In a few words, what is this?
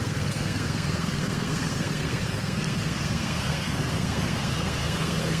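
ambient noise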